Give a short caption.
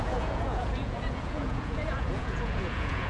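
City street ambience: passers-by talking over one another, with a steady low rumble of road traffic.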